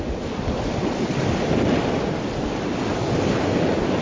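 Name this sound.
ocean surf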